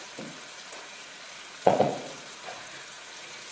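Meat and onions sizzling faintly in a clay tajine over a gas flame, with one short, louder knock a little past halfway through.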